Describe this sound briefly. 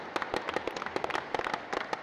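A group of people applauding: many quick, irregular hand claps overlapping.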